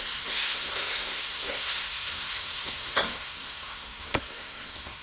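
Curry base of onions, curry paste and spices with freshly added tomatoes sizzling in a hot wok while being stirred; the sizzle slowly dies down. Two sharp knocks of the utensil on the wok a little past the middle.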